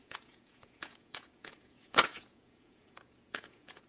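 A deck of tarot cards being handled: a string of short clicks and slaps as cards are split, pulled from the deck and laid on a cloth-covered table, with one louder slap a little past halfway.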